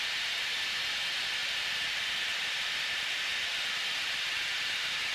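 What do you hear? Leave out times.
Steady rushing hiss of cockpit noise inside a Blue Angels F/A-18 jet in flight, air and engine noise holding an even level.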